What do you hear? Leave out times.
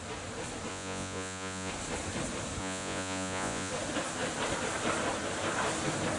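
Steam locomotive coming tender-first toward the listener, its steam hissing over the rumble and knocking of the wheels on the rails, growing louder as it approaches.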